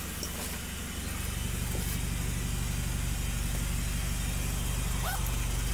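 A steady low mechanical hum, like a running engine or motor, growing louder about a second in, with a few faint clicks.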